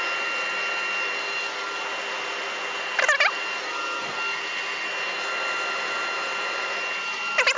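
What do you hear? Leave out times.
Dust extractor running steadily beside a slowly turning lathe while 120-grit abrasive is held against the inside of a wooden bowl, giving a steady whir and hiss.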